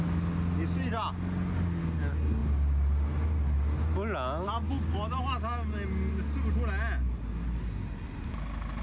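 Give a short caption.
Ford van's engine running at idle, heard from inside the cab as a steady low rumble.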